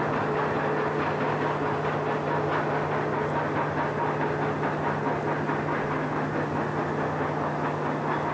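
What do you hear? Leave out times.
A CSX double-stack container freight train's last cars rolling away, with a steady clatter of steel wheels over the rails under a steady low drone.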